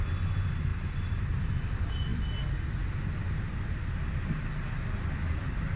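Steady low rumble and tyre hiss of a vehicle driving on a rain-wet road.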